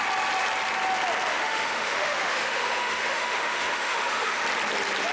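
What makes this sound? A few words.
audience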